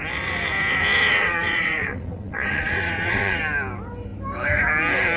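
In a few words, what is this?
cat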